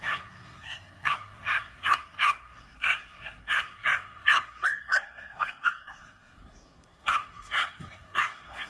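Young puppies barking in rapid, high-pitched yaps, a few a second, with a break of about a second and a half after the middle before the yapping starts again; excited barking at a rag tug toy.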